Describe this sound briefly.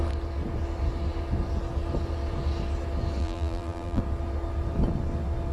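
Freight train of covered hoppers and tank cars running on the rails: a steady low rumble with a steady hum over it.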